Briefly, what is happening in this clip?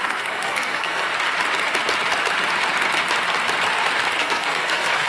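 Bachmann OO gauge Class 90 model locomotive and its train of coaches running along the model track: a steady rolling rattle of small wheels on rail with scattered clicks, growing louder as the train comes near and staying loud as it passes.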